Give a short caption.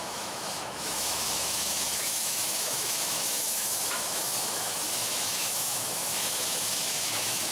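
Palms sliding and rubbing across a fiberglass-reinforced Filon sheet in repeated sweeping strokes, pressing it down onto the spray adhesive so it bonds.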